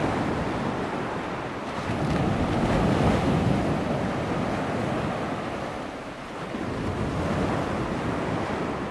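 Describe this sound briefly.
Ocean surf.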